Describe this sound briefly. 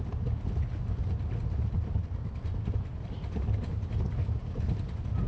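Wind buffeting the microphone while walking: a steady, unsteady-edged low rumble with faint hiss above it.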